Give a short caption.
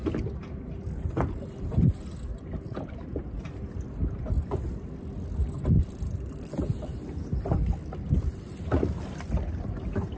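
Wind buffeting the microphone on an open boat, with small waves knocking against the hull in irregular low thumps.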